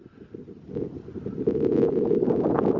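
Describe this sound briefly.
Wind buffeting the camera microphone in gusts, with a low rumble.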